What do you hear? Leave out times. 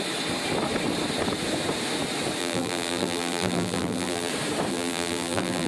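Airbus A319's twin jet engines running steadily as the airliner passes low along the runway during a very late go-around. Gusting wind buffets the microphone.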